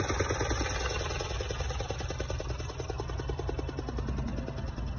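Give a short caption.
Hanvon Go Go Bird remote-control eagle's electric motor driving its flapping wings: a rapid, even, pulsing buzz of wingbeats.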